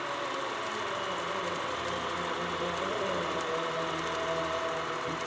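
Film projector running: a steady, even mechanical whirring clatter.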